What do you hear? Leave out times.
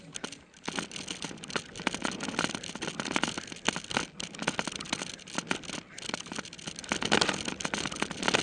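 Close, onboard sound of a mountain bike being ridden fast over rough dirt singletrack: a steady rush of wind noise on the microphone with constant rattling and knocking from the bike over roots and bumps.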